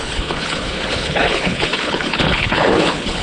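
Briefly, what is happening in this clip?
Mountain bike tyres rolling over a trail of dry fallen leaves, a continuous crunching rustle, with wind rumbling on the microphone and a few knocks from bumps in the trail.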